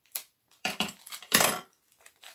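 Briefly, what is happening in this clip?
Paper and sticky tape being handled and worked free with scissors: small scattered clicks and rustling.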